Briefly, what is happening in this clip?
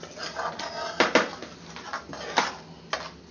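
Metal spoon clinking and scraping against a ceramic serving dish and a metal pan as thick curry sauce is spooned out: a string of irregular clinks and knocks.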